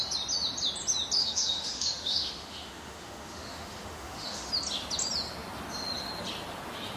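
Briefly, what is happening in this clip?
Birds chirping.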